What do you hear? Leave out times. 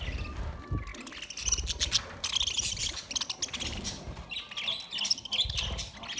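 A flock of budgerigars chattering and chirping almost nonstop as they feed. There are brief low rumbles now and then underneath.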